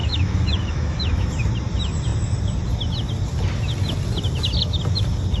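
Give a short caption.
Young chicks peeping, many short high chirps one after another.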